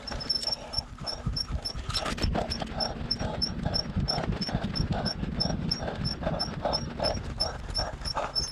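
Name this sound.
breathing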